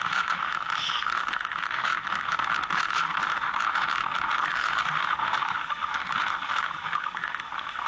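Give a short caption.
Mountain bike ridden over a rough dirt and stone track, heard from on the bike: a steady rushing noise with many sharp clicks and rattles.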